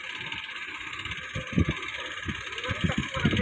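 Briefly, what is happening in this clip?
Hydra pick-and-carry crane's diesel engine running steadily while the crane holds a suspended load.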